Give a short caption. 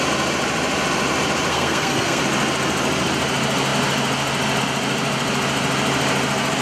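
Helicopter engine and rotor noise heard from inside the cabin in level flight: a steady drone with a low hum under it.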